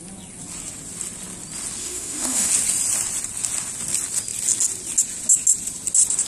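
Woven plastic sacking and its loose strands crinkling and rustling as a kitten grabs, bites and kicks at them, quiet at first, then a quick run of sharp crackles in the second half. A faint steady high hiss lies underneath.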